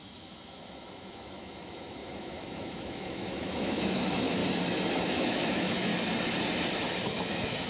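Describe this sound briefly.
Freight train headed by two EF64 electric locomotives approaching and growing steadily louder.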